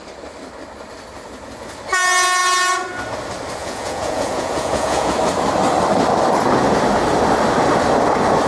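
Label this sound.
diesel railcar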